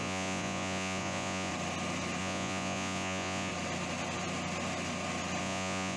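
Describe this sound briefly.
Generac-built Honeywell standby generator's air-cooled OHVI engine running steadily at its constant governed speed, an even drone with a low hum, while the set is generating about 240 volts.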